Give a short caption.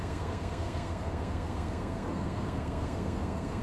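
Tyne and Wear Metrocar heard from inside the passenger saloon while running between stations: a steady, loud low rumble of the wheels and running gear, with a faint steady whine above it.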